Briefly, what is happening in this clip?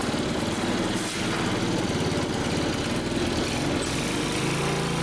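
The single-cylinder engine of a small 100cc quad ATV running steadily, fitted with a new carburettor.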